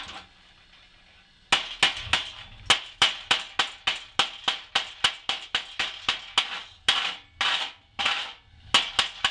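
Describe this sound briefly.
Chipping hammer knocking 7018 slag off a stick-welded steel fillet weld: a few strikes, a short pause.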